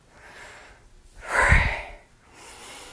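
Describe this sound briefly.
A woman breathing hard under exertion during a set of weighted squats.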